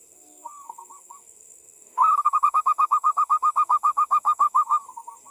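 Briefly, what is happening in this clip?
Wild local zebra dove (perkutut) cooing.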